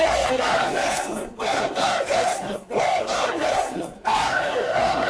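Loud shouted prayer by a woman and a man, voices overlapping, in phrases broken by brief pauses about one and a half, two and a half and four seconds in.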